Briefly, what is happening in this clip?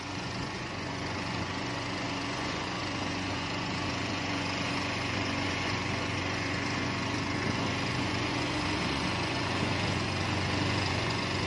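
A faint, steady low motor hum with a hiss above it, slowly growing a little louder.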